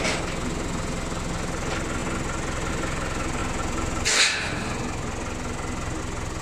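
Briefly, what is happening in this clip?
An engine idling steadily.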